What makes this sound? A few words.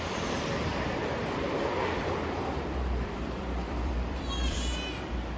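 street traffic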